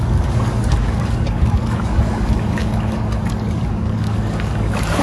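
Steady low hum in the background; about five seconds in, a hooked American shad splashes and thrashes at the water's surface as it is reeled in to the rocks.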